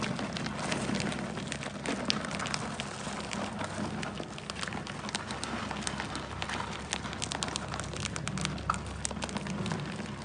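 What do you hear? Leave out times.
Many trapped mice scrabbling and scratching inside a plastic bucket: a dense, irregular patter of small clicks and rustles over a low steady hum.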